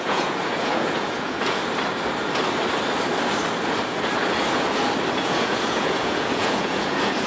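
Freight cars rolling past: steady noise of steel wheels on the rails, with a few faint wheel clicks about one and a half and two and a half seconds in.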